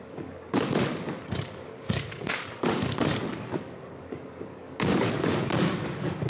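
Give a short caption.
Aerial fireworks shells bursting overhead.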